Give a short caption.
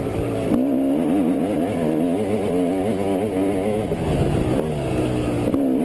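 Off-road dirt bike engine heard close up from on board, revved hard and continuously as the bike is ridden along a dirt trail, its pitch rising and falling constantly with throttle changes and gear shifts.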